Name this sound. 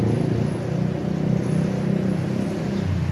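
road traffic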